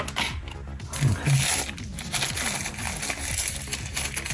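Thin plastic wrapping crinkling and rustling as a remote case is pulled out of it by hand, in a few short bursts, the loudest about one and a half seconds in.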